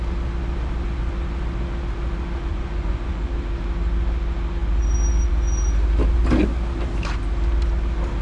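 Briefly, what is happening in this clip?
Ram 2500 Power Wagon crawling along a rough dirt trail, heard from inside the cab.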